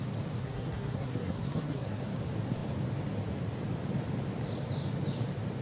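Steady rushing of a shallow, rocky forest creek, with a songbird singing high, quick phrases about a second in and again near the end.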